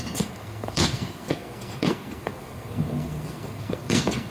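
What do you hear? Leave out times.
Basketball bouncing on a concrete driveway.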